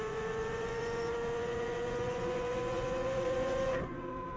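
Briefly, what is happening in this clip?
Corvette Z06's 5.5-litre flat-plane-crank LT6 V8 accelerating through the gears.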